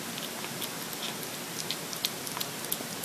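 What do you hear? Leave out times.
Kitten eating wet cat food from a plate: faint, irregular wet chewing and smacking clicks.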